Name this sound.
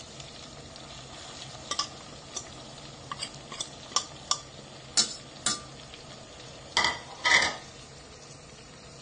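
frying pan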